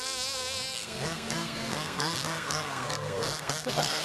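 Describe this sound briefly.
Small two-stroke petrol engines of 1/5-scale RC cars buzzing.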